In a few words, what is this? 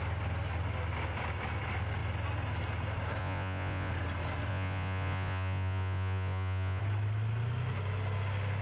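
tracked vehicle engine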